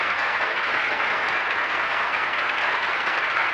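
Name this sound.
audience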